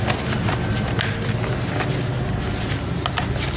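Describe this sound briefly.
Scattered sharp clicks and plastic handling noises from gloved hands working on a Husqvarna 365 Special chainsaw's starter cover and its screws, over a steady low hum.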